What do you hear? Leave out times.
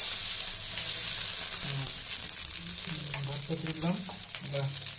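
Cooked rice frying in hot oil in a wok: a steady sizzle with the scraping and tapping of a spatula stirring it through the pan.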